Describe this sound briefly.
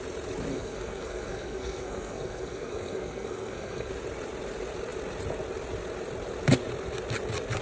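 A steady low hum under the cooking.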